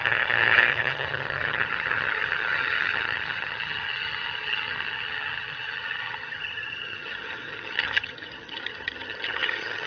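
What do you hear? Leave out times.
Motor scooter underway.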